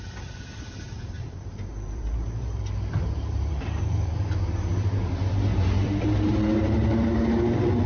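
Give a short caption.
Electric multiple-unit passenger train running past on overhead-wire electrified track, with a low rumble of wheels on rail and a motor whine that climbs steadily in pitch as it gathers speed.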